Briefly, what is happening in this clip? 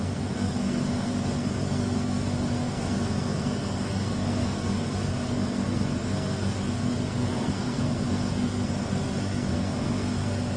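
Steady mechanical hum of an MRT train standing at the platform with its doors open, a constant drone with several held tones and no breaks.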